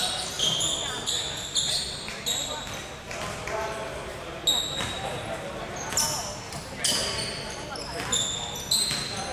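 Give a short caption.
Indoor basketball game in an echoing sports hall: the ball bouncing on a wooden court amid players' feet, short high shoe squeaks, and players calling and shouting.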